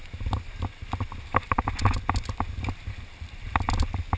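Mountain bike riding down a rough rock slab: irregular clatter and knocks from the bike over the rock, with wind rumbling on the camera's microphone.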